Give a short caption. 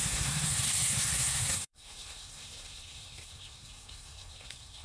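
Pieces of fish sizzling loudly as they fry in oil in an iron kadai.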